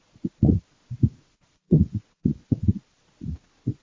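A voice coming through a weak internet call connection, broken into short muffled fragments that cut in and out, too garbled to make out any words.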